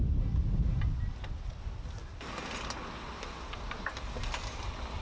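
Wind buffeting the microphone, heaviest in the first second or so, then a steady hiss with a few light clicks scattered through it.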